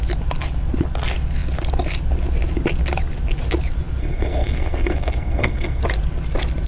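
A person chewing a mouthful of pizza crust, with many small crisp crunches through the bite and a sharper crunch near the end.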